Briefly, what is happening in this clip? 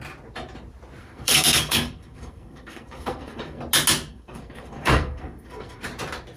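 LED light tubes being pushed and twisted into the sockets of a medicine cabinet's side light fixtures. About a dozen sharp plastic clicks and knocks come at irregular intervals, with handling and rubbing between them.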